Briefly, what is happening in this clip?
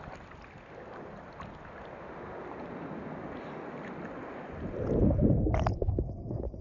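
Choppy sea water slopping and splashing around a camera held at the surface.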